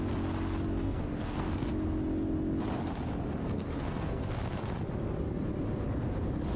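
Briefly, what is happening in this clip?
Yamaha XT500 single-cylinder four-stroke engine under way.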